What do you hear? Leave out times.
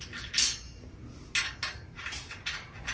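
Metal hardware being handled: scattered clicks and clinks as hex nuts and bolts are fitted to a steel table-leg bracket.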